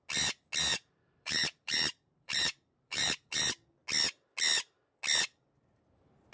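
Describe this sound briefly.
Sun conure screeching.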